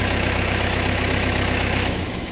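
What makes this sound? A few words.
engine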